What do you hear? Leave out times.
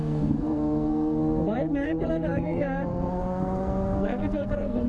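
Kawasaki Z900 inline-four motorcycle engine heard from the rider's seat over wind rush, riding under way on the open road.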